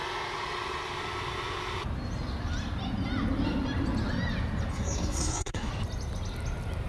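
Toro electric leaf blower running steadily, cutting off about one and a half seconds in. After that, birds chirping over a low rumble.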